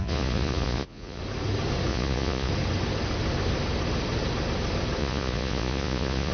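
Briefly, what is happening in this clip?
1999 Dodge Ram 1500's engine idling steadily with the hood open, heard close to its air intake.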